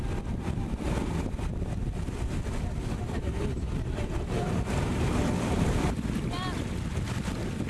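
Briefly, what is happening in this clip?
Steady low rumble of a boat under way with wind on the microphone. Over it, horn blasts.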